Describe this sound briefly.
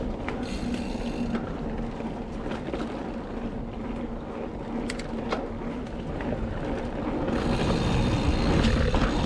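Devinci Kobain hardtail mountain bike being ridden on a trail. There is a steady low rumble of wind on the microphone and tyre noise, with scattered clicks and rattles from the bike.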